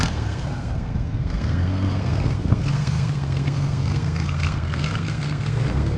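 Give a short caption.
Quad bike engine running as it is ridden on ice, rising and falling with the throttle.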